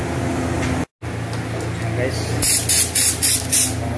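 Paint spray gun firing a quick run of about five short bursts of spray, starting about halfway through, over a steady low hum. The sound drops out briefly about a second in.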